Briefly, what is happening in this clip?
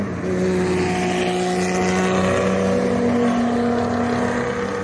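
Race cars' engines running on the circuit, several at once, their pitch rising and falling as they accelerate, shift and pass.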